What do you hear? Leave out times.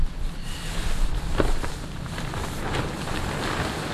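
Tarp fabric rustling and crinkling as it is handled and pulled down from its ridgeline, with a few sharp clicks and snaps.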